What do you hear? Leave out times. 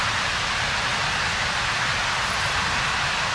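Waterfall pouring into its plunge pool: a steady rushing of falling water, even throughout.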